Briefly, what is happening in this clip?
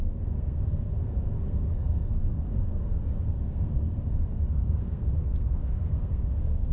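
Volvo FH 460 truck's 13-litre six-cylinder diesel running steadily on the road: an even, low drone that holds one pitch throughout.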